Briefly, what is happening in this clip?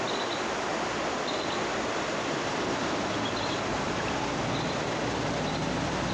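Steady rush of river water from the current and rapids.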